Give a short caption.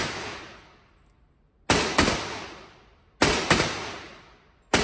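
Ruger Speed Six revolver in 9mm, fired single-action.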